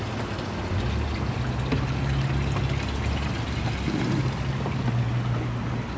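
A steady low engine hum over a continuous hiss, the hum growing stronger about half a second in.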